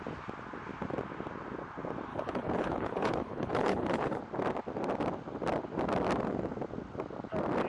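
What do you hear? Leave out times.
Road traffic: vehicles passing one after another, each swelling and fading.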